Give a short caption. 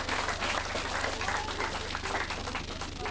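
Applause: a group of people clapping.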